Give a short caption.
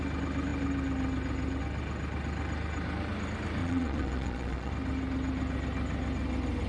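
Massey Ferguson 5245 tractor's diesel engine running steadily as the tractor drives along, heard from the driver's seat.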